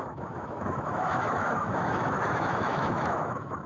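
Rushing airflow buffeting the microphone of a camera mounted on a radio-controlled glider in flight in strong wind, swelling louder about a second in and easing off near the end.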